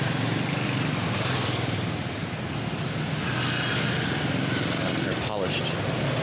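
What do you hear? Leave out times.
Steady drone of motorbike and scooter traffic going by along a street.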